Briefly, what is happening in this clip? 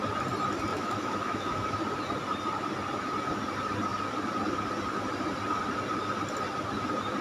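Steady hiss of background noise with a constant high-pitched whine over it.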